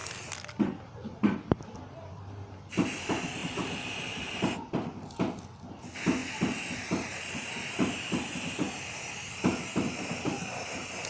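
Aerosol spray-paint can hissing as paint is sprayed onto a plastic box. The spray starts about two and a half seconds in, breaks off briefly near the middle and then runs steadily again, with light knocks along the way.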